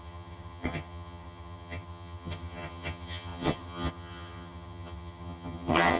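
Scattered light clicks and knocks of a hard-plastic Dickie Toys garbage truck toy being handled, with a louder brief burst of handling noise near the end.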